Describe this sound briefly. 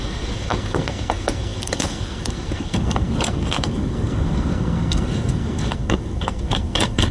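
Small metal parts clicking and clinking as the bolts and nuts of a stove-jack's metal flange ring are fitted and hand-tightened through the canvas tent wall: clusters of sharp clicks with a brief metallic ring in between.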